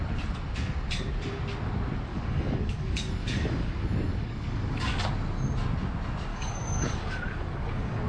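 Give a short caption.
Steady low rumble of road traffic.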